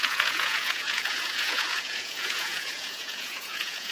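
Strong wind on the microphone: a steady hiss with fine crackling.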